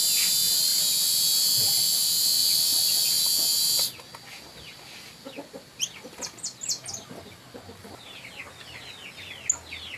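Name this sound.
insects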